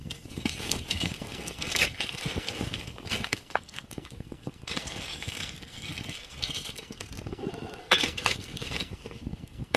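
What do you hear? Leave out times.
Wood campfire crackling, with irregular sharp clicks throughout and a few louder metallic clinks as a shovel blade is worked among the coals and stones.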